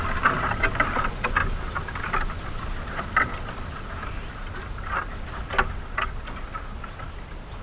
바람이 나오는 날 Gusty day in Chuncheon
바람이 나오는 날_Gusty day in Chuncheon